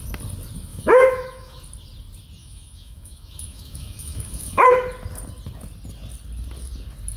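A dog barking twice, about four seconds apart, each bark short and sharp.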